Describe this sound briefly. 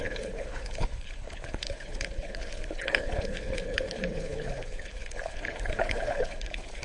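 Muffled underwater water sounds picked up by a GoPro in its waterproof housing.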